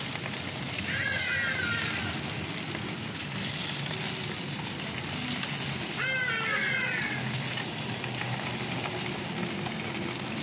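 Glazed char siu meat sizzling steadily on a hot electric grill. Twice, about a second in and again about six seconds in, a brief high-pitched squeak-like sound rises above the sizzle.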